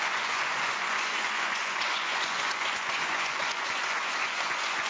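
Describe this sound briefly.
Audience applauding.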